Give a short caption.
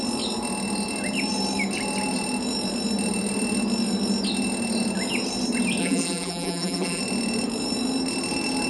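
Many birds chirping in short, sharp calls over a steady low hum.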